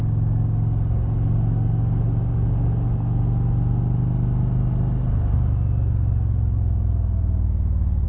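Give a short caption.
Indian cruiser motorcycle's V-twin engine under way, with wind noise. Its pitch falls and climbs several times as the rider slows for curves and accelerates out of them.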